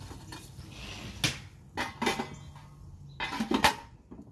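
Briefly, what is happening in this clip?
Thin aluminium pizza peel scraping and knocking against the floor and mouth of a wood-pellet pizza oven as it is slid under a pizza and drawn out. Several sharp scrapes and clacks.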